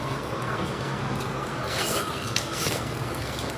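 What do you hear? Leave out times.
Close-up eating sounds of rice and pork curry eaten by hand from metal plates: wet chewing and mouth clicks, with squishes and light taps as fingers mix the food on the plates.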